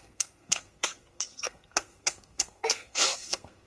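A quick run of short, sharp clicks, about three a second, with a longer hissy burst about three seconds in.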